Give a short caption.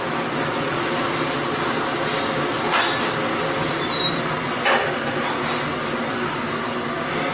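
Steady hiss and hum of a commercial kitchen's gas burners and fans over boiling stockpots.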